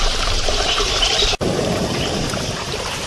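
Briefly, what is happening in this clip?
Mountain spring water trickling and running over rocks, a steady splashing that changes abruptly several times.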